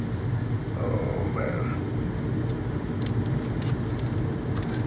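Steady low rumble of a moving car heard from inside the cabin: tyre, road and engine noise at cruising speed.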